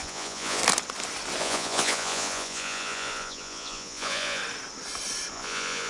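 Fingers picking at a grilled fish laid on banana leaves: sharp leaf crackles about a second and two seconds in, then softer rustling and mouth sounds of eating. A steady high-pitched insect buzz runs underneath.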